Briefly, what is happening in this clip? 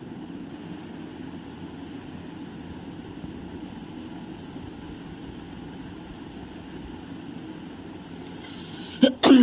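Steady wash of pool water being splashed about by people in a wave pool.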